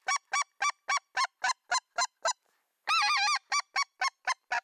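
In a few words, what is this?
goose call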